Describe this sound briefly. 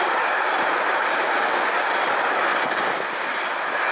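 Freight train of container-laden flat wagons rolling past at close range: a loud, steady noise of steel wheels running on the rails.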